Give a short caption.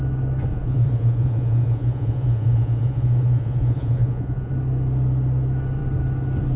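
Hyundai mini excavator's diesel engine running steadily, heard from the operator's seat, while the grapple saw's hydraulics grab and lift a log.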